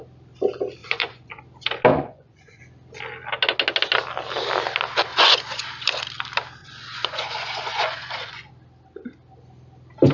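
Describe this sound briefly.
Stone marble egg banging and clattering on a concrete floor as a spotted skunk hikes it about: a few sharp knocks, a long run of rapid clatter.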